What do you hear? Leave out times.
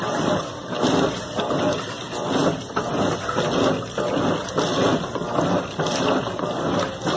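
GE Super Capacity top-load washing machine agitating a heavy load of clothes in soapy water.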